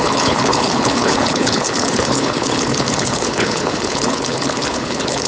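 Cheesy corn dip bubbling and sizzling in a Bella electric skillet: a steady wet crackle of small pops, with condensation trickling off the lifted lid into the pan.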